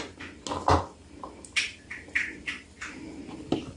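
Fingers prying pomegranate arils loose from the pith and dropping them into a bowl: scattered faint clicks and soft squishes, the sharpest click about a second in.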